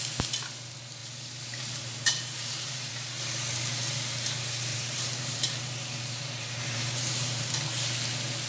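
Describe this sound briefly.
Duck pieces and crushed ginger sizzling as they are stir-fried in a stainless steel wok, with a metal spatula scraping and clanking against the pan at irregular intervals.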